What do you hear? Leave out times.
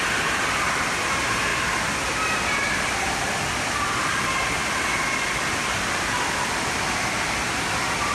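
Steady wash of indoor water park noise: rushing water with faint, indistinct crowd voices mixed in.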